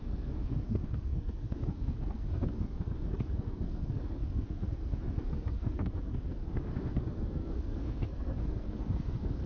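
Wind buffeting the microphone on a ship's bow: a steady, heavy low rumble with small crackles, over the wash of the sea beneath.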